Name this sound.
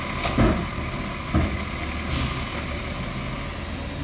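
garbage truck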